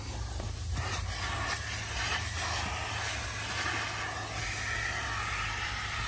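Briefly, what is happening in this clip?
Car-wash vacuum running steadily as its hose nozzle sucks dirt and grit off the car's floor carpet: a constant low hum under a rushing hiss.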